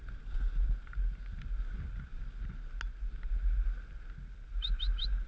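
Dog sled gliding along a packed snow trail: a steady rumble and hiss of the runners and the jolting sled. A sharp click comes about two and a half seconds in, and three quick high squeaks near the end.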